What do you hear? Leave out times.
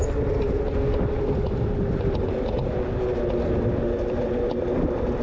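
ONYX RCR electric moped's motor whining steadily while riding, its pitch drifting gently up and down with speed, under heavy wind rumble on the microphone.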